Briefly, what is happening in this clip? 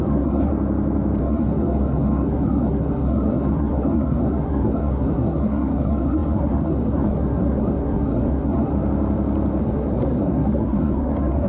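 Steady low drone of an idling engine, unchanging in level, with a few faint clicks over it.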